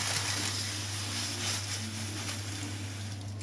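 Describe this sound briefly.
Granulated sugar pouring steadily onto mango pits, a continuous grainy hiss.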